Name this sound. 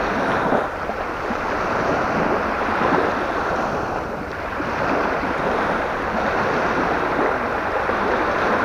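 wind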